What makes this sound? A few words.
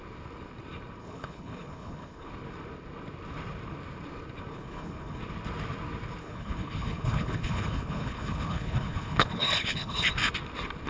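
bicycle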